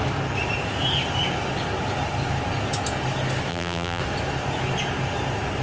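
Steady background hiss with a constant low hum, and small birds chirping faintly now and then; a couple of sharp clicks about two and a half seconds in.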